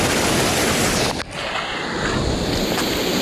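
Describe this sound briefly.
Sea surf washing over a rocky shore, with wind buffeting the microphone.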